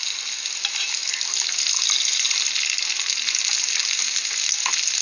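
Chopped onions starting to sizzle in hot oil in a nonstick frying pan: a fine, dense crackle that grows steadily louder as the oil heats.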